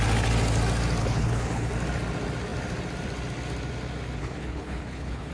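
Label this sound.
van engine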